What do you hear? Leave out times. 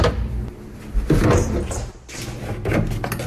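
Kitchen clatter: a series of knocks and bangs like a cupboard door and dishes being handled.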